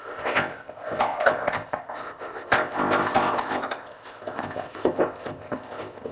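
Irregular metal clunks and scraping as a tow-bar crossmember is jiggled up and down under the car to line up its bolt hole, while a bolt is started by hand into a thread that goes in stiffly because it is painted inside.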